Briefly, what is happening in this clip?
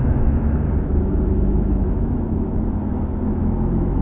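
Road traffic heard during a drive through city streets: a steady low rumble of engines and tyres.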